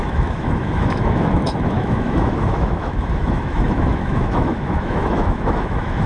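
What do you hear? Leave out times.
Steady wind rushing over the microphone of a camera mounted on a rider of a road bike at racing speed, mixed with tyre noise on asphalt.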